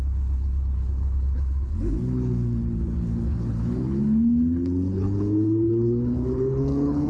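Ferrari F430 Spyder's naturally aspirated V8, fitted with catless resonated test pipes, running low at first, then accelerating hard from about one and a half seconds in. Its note climbs steadily, dipping briefly at gear changes about three and a half seconds in and near the end.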